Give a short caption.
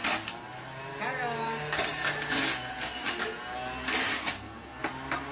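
Electric centrifugal juicer running with a steady motor hum, grinding carrot pieces as they are pushed down the feed chute, with several loud bursts of shredding noise.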